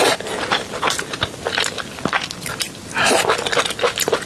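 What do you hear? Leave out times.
Close-miked eating: wet lip smacks and clicks of a mouth chewing soft braised potato and glass noodles.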